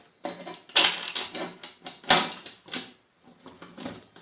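The steel edge-guide rods of a CMT7E plunge router are being worked into its base: metal scraping and rattling, with two sharp clacks about a second and two and a third seconds in.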